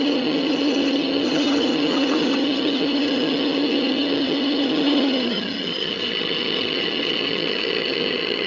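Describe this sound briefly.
Electric motor and pump whine of a radio-controlled Volvo model crawler excavator working its arm and bucket, steady and fairly loud.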